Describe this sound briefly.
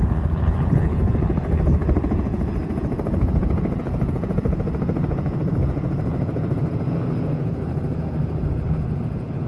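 Light helicopter with a two-blade main rotor lifting off and climbing away.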